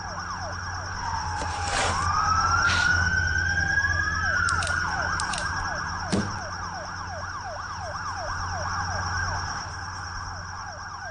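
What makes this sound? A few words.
siren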